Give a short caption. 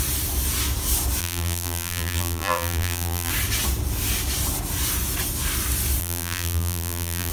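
Paper towel rubbing boiled linseed oil into the surface of a turned oak bowl: faint, soft wiping over a steady low hum, with a few light knocks.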